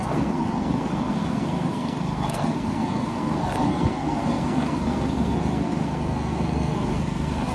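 Plastic cruiser skateboard's wheels rolling over asphalt: a steady low rumble.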